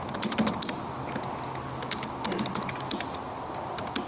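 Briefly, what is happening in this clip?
Typing on a computer keyboard: irregular key clicks in short flurries with pauses between.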